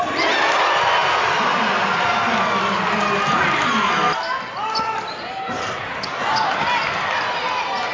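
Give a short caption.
Basketball game sounds in a gym.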